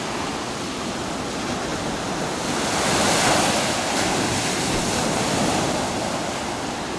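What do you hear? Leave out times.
Small Baltic Sea waves breaking and washing up a sandy beach.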